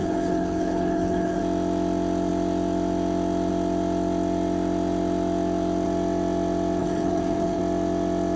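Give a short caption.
Scattered clicks and knocks from a socket ratchet as spark plugs are undone.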